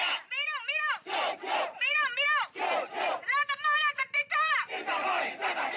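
Protest crowd chanting slogans in call and response: one high voice shouts a short line, and the crowd shouts back together, back and forth about once a second.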